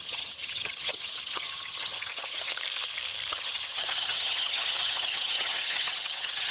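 Rohu fish pieces frying in hot mustard oil in a karai: a steady crackling sizzle that grows louder about two and a half to three and a half seconds in.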